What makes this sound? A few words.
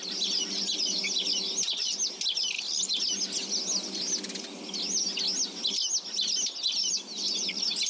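birds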